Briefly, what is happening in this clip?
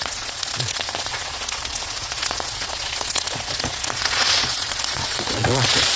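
Cheese-topped vegetable fried rice sizzling in a hot pan, a steady hiss with many small crackles and pops as the cheese melts and toasts.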